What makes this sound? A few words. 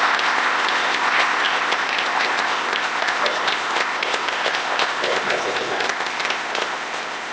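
audience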